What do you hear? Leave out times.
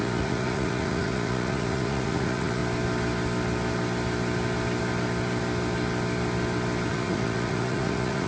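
A faint, steady electrical hum made of several unchanging low tones, over a light hiss.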